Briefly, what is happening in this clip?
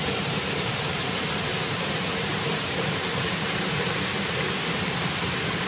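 Steady rush of Dayhag Falls, a small waterfall, pouring off a rock ledge into its pool.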